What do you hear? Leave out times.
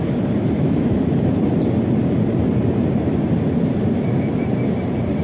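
Outdoor ambience.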